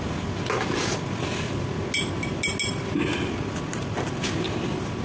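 A few light clicks and taps of small hard objects on a work surface, the loudest two in quick succession about two and a half seconds in.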